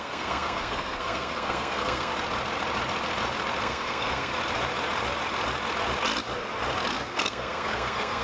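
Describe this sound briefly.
Cummins diesel engine of a two-wheel-drive Ford pulling truck idling steadily.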